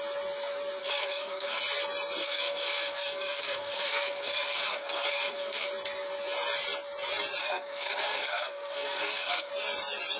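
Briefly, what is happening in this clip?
Wood lathe running with a steady hum while a hand-held chisel cuts a spinning wooden blank. The scraping of tool on wood comes and goes in repeated passes over the hum.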